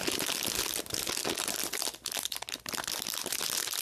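Thin clear plastic bag crinkling and crackling in the hands as it is squeezed and turned, a dense run of crackles with a few brief lulls.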